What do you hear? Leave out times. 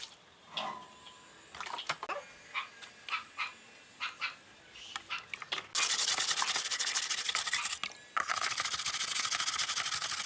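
Stiff bristle scrub brush scrubbing rusty metal rifle parts in a basin of water. A few light knocks and splashes first.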